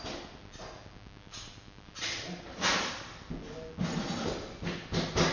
Glazier working. Repairing my windows after they were bombarded with hailstones the week before. I think the rhythmic noise pattern in this recording was caused by my wireless router. The recorder stood right next to it.